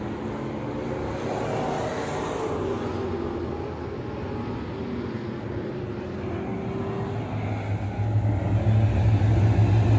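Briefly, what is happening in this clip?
Pure Stock dirt-track race cars running laps, their engine notes rising and falling as they circle the oval.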